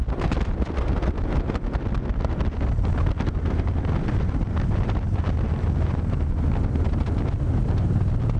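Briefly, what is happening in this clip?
Wind buffeting the microphone over the steady low running of a Harley-Davidson V-twin motorcycle engine, heard on board while cruising at road speed.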